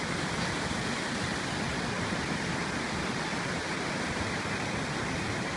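Swollen, muddy floodwater stream rushing over rocks, a steady, even rush of water.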